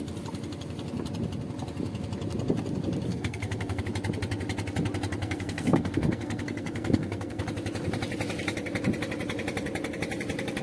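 A boat engine running steadily at idle with a fast, even beat, and a few light knocks about halfway through.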